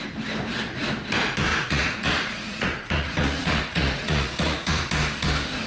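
Steady hammering, about three blows a second, each with a deep thud; the strikes are less regular in the first second or so and stop shortly before the end.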